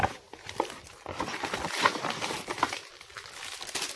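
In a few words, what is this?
plastic bag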